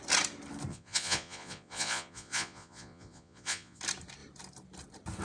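Fingertips pressing and dimpling oiled pizza dough in a metal baking tray: a run of irregular soft taps and clicks.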